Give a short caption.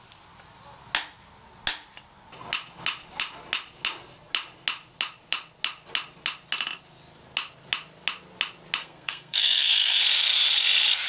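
Hand hammer striking a red-hot steel Bowie knife blade on a steel post anvil.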